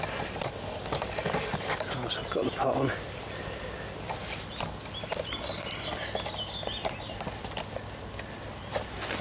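Handling noise: scattered clicks and knocks as the camera and kit on the ground are moved about, with a brief burst of voice about two and a half seconds in.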